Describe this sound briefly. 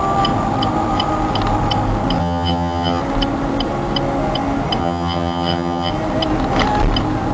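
Steady engine and tyre noise of a car driving at speed on a main road, heard from inside the cabin.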